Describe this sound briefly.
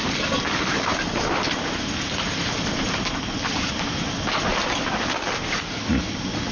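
A metal fork scraping and clicking against a small metal camp pot as saucy pasta is stirred and scooped, a handful of sharp clicks spread through, over a steady low rushing sound.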